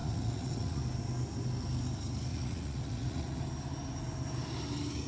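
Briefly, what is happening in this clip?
Diesel locomotive-hauled train drawing close.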